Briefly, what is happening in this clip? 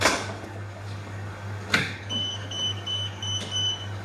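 Sharp clicks and knocks of tools worked on an electrical distribution panel.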